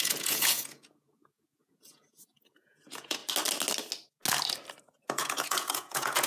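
Hollow plastic surprise egg being handled and opened, with bursts of clicking and rattling plastic and one sharp snap a little past halfway as the two halves come apart.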